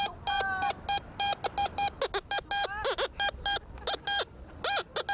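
Tianxun TX-850 metal detector beeping, many short identical tones a few times a second at an uneven pace as its coil passes over a metal target in the sand.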